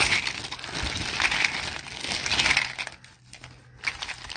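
Plastic bags crinkling and rustling as they are handled and pulled open, loud for about three seconds. Then it quiets to a few light clicks of plastic coin capsules being moved by hand.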